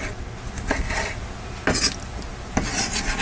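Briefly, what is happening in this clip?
Someone whistling a short tune: four held notes stepping down in pitch.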